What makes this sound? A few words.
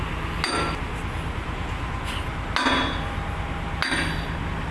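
sledgehammer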